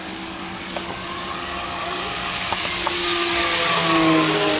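Electric motor and propeller of a Flyzone Switch RC floatplane whining as it flies past, growing louder to a peak about three-quarters of the way through, its pitch dropping as it goes by, then fading.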